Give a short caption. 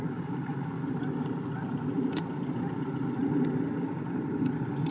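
Distant McDonnell Douglas F-15 Eagle flying overhead.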